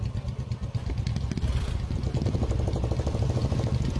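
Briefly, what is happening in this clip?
Two motorcycle engines running together under load, pulling against a taut rope, with a rapid firing beat.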